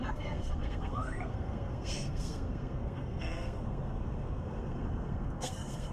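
Steady road and engine rumble inside a car's cabin while it drives at highway speed, with brief faint voices over it.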